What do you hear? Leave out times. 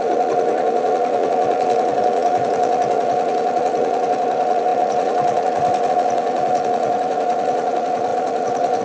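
Domestic sewing machine running continuously while free-motion quilting through the quilt layers, a steady hum with the rapid chatter of the needle.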